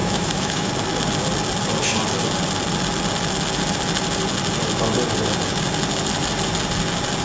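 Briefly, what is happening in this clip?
Laser marking machine engraving stainless steel: a steady hiss and buzz of the beam working the metal, with a faint steady tone underneath.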